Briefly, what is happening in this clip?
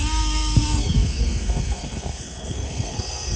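Small electric motor of a radio-controlled scale crawler whining in several short bursts with slight pitch changes.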